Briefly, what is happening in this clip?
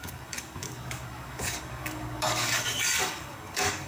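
Flat steel spatula scraping and tapping against an iron pan while a phulka is pressed and turned on it.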